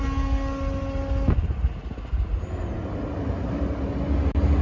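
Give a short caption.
Trucks blowing Hadley air horns as they pass.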